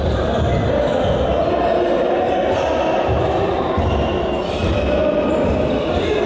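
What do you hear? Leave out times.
Indoor handball game: the ball bouncing on the wooden court again and again while players and the bench call out, all echoing in a large sports hall.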